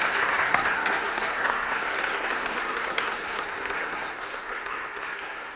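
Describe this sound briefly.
Audience applauding steadily with many hands clapping.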